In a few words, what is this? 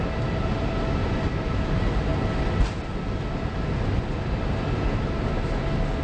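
jet airliner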